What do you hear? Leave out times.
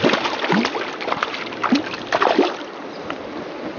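A hooked brown trout splashing at the surface of a shallow creek as it is played toward the bank, over the steady flow of the stream.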